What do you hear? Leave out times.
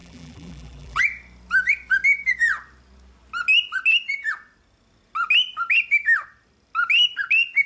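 Cockatiel singing: a series of whistled phrases, the first ones long rising glides.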